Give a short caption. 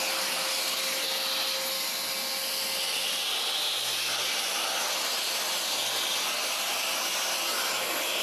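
Prestige Typhoon 05 1200-watt wet and dry vacuum cleaner running steadily, its nozzle sucking at a cushion.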